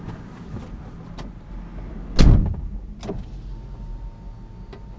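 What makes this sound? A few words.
thump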